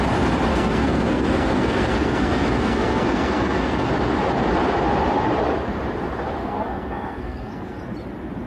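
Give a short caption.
A train passing by.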